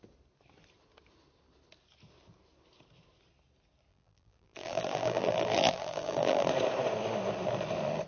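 Handheld immersion blender switched on about four and a half seconds in, running steadily as it grinds torn paper and water into pulp in a plastic jug. Before that, only faint handling clicks.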